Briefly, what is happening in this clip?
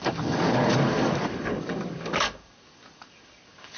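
Slippered footsteps crunching on gravel.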